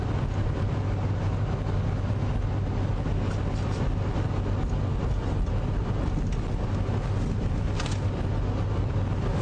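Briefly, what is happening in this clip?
Car cabin noise while driving on a wet road: a steady low drone of engine and tyres.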